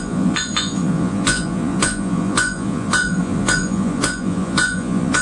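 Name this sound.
hammer on anvil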